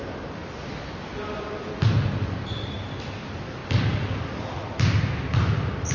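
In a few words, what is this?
basketball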